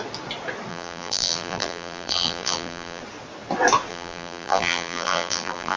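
A few scattered sharp clicks, the loudest a little over two seconds in, then softer rustling noises near the end.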